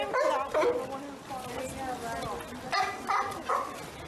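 Sea lions barking: a quick run of three barks at the start, then another three near the end.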